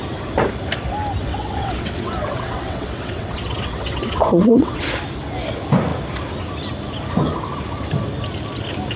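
Steady high-pitched chorus of crickets, with faint small chirps over it and one short pitched call, like a voice or a hen, about halfway through.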